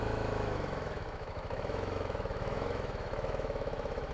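BMW G310 GS's single-cylinder engine idling steadily, heard close up.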